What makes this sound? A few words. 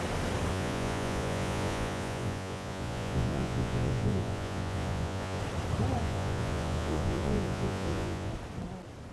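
wind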